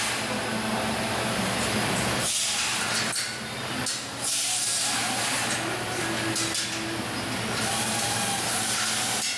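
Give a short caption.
Metal-rod kennel frames on casters clanking and rattling with several short knocks as two units are rolled together and latched, over a steady hiss.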